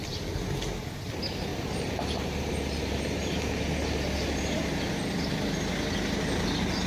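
A motor vehicle's engine running with a low steady hum, growing gradually louder.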